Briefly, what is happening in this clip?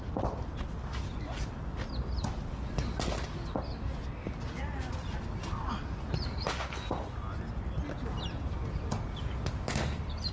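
Sharp, irregular cracks of cricket balls being struck and hitting nets in surrounding practice nets, about seven in all.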